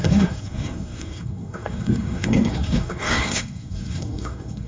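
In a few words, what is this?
goat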